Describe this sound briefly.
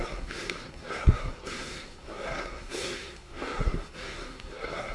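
Mountain bike being ridden over a rough dirt trail, heard from a camera on the rider.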